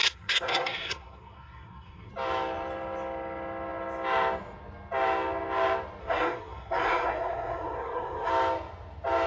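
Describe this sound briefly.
Amtrak passenger train's diesel locomotive horn sounding a long series of blasts, long and short, for the grade crossings as the train approaches.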